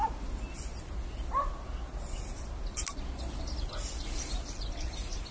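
Folding knife flipped open by its flipper tab: one sharp metallic snap about two and a half seconds in as the blade swings out and locks. Faint bird chirps are heard before it.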